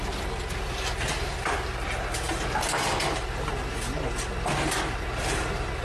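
A few knocks and clunks over a steady low rumble: one right at the start, one about one and a half seconds in, the loudest and longest about halfway through, and a last one a little after five seconds.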